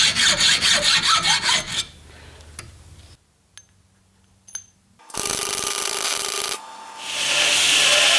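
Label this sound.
power tools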